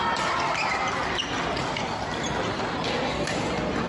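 Badminton rally: about four sharp racket strikes on the shuttlecock, with short squeaks of shoes on the court floor, over the steady hum of voices in a large hall.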